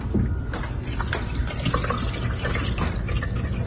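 Canned pineapple juice dripping and trickling through a metal colander into a stainless steel bowl as pineapple tidbits drain: faint, scattered drips.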